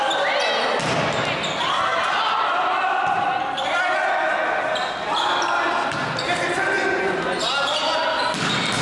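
Volleyball rally in a gymnasium: the ball is struck with sharp thuds several times, under loud shouting from players and spectators, echoing in the hall.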